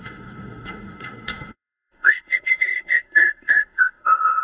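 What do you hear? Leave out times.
A person whistling a short tune of several held notes that step down in pitch.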